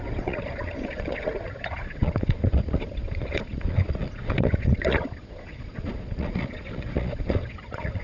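Water heard from a camera held underwater: a low, uneven rush of moving water and bubbles, with several sharp knocks in the middle, the loudest about two-thirds of the way in, then quieter.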